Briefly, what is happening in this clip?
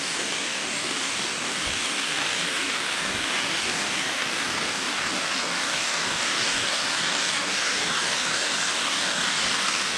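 Small waterfall cascading over boulders into a pool: a steady, even rush of falling water.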